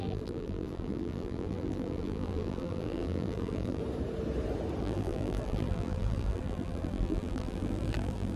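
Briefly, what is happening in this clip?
Outdoor street ambience.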